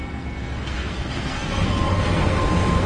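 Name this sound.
film soundtrack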